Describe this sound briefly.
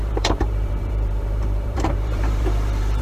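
Steady low hum inside a parked car, with a few sharp knocks and clicks from the driver's door and seat as a person gets out and climbs back in.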